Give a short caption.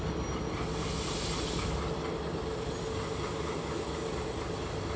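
DD13-type diesel locomotive's engine running steadily with a deep hum.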